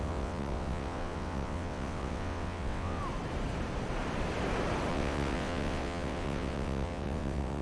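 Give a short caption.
Distant ocean surf on a beach: a steady wash of waves.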